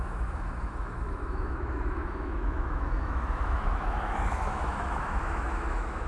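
Jet airliner's engines at takeoff thrust: a steady jet roar with a low rumble that swells and rises in pitch as the plane rotates and lifts off about three and a half seconds in.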